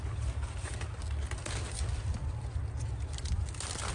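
Cauliflower stalks and leaves being broken as a head is harvested by hand, with three sharp snaps, the last near the end, over a steady low rumble.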